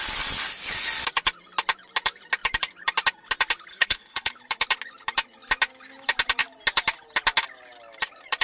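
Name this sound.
chisel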